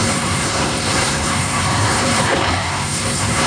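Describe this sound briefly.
A small engine running steadily.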